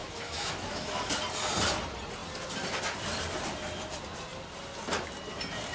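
Truck-mounted hydraulic grapple loader running with a steady wavering drone while its claw crushes and drops cardboard and wood debris into a steel roll-off dumpster, giving scattered crunches and knocks. The loudest crunch comes about one and a half seconds in, another about four and a half seconds in.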